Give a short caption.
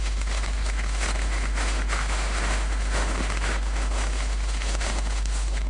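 Thin plastic poly mailer bag being crumpled and worked open by hand.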